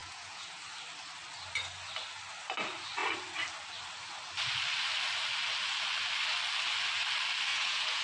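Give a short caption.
A utensil scrapes and knocks against a wok while tomato sauce sizzles, with irregular sharp strikes through the first two-thirds.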